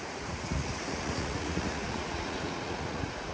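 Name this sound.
ocean waves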